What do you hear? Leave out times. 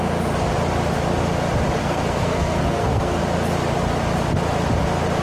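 Electric fan running with a steady hum.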